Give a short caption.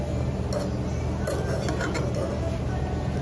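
Chopsticks and tableware clinking and knocking lightly against a ceramic bowl and glass on a table, a few scattered clicks, over a steady low hum.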